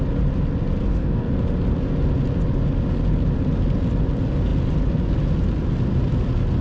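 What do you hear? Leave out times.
Steady road and engine noise inside a moving car driving on a wet road in rain, with fine ticks scattered through it.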